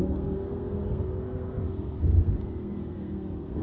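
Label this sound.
car engine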